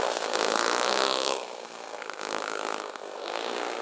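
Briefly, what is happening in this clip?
Nitro-powered RC motorbike's OS 20 glow engine revving up and down again and again as the bike laps at speed.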